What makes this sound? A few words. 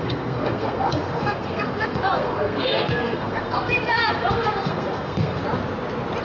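referee whistle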